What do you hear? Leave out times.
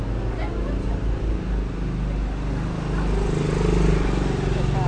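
Busy street-market ambience.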